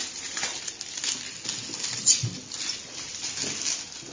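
Plastic wrapping on a cardboard box rustling and crinkling in irregular bursts as it is picked at and pulled open, with one sharp crackle a little past halfway and a soft thump just after.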